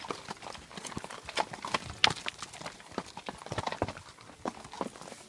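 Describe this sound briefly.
A horse's hooves clopping over a rocky, stony trail at a walk: an uneven run of knocks.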